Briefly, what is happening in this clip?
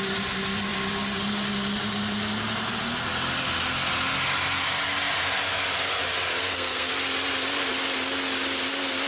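Super stock diesel pulling truck running at full throttle down the track, its engine pitch climbing slowly for most of the pull.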